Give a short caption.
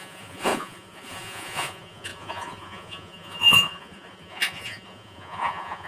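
Close-up eating sounds of people eating fish and rice by hand.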